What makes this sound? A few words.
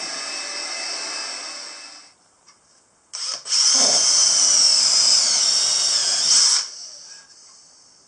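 cordless drill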